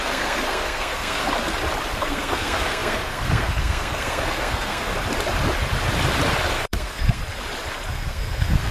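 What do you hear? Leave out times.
Wind blowing over the microphone and small waves washing against the shore, a steady rushing noise.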